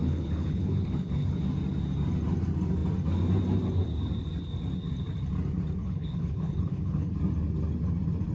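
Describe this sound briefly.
Chevrolet Craftsman Truck Series race truck's V8 running loudly, its revs rising and falling as it is driven.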